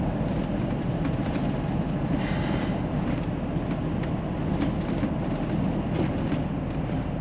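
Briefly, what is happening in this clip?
Volvo FH540 truck running on the road, heard from inside the cab: a steady engine drone with road noise.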